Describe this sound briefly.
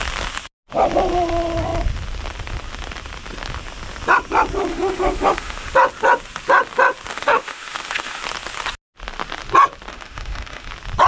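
A dog barking over and over in runs of short barks, against a steady hiss of rain.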